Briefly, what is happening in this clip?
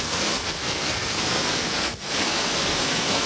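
Hurricane-force wind and driving rain.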